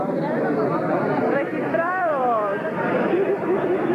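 Many people talking at once in a room, a steady hubbub of conversation, with one voice rising and falling in pitch about two seconds in.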